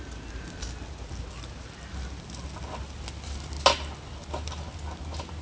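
Pork and potato skewers sizzling faintly over glowing charcoal, with sparse small crackles and one sharper click about three and a half seconds in.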